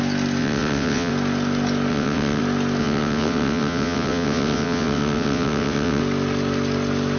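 Water rushing down an aluminium sluice over rubber riffle matting, with the steady hum of the small engine-driven water pump that feeds it running underneath.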